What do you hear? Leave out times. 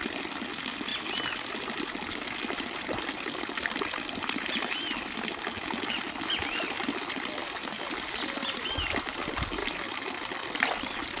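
Steady rush of running water with faint, high chirps of small birds.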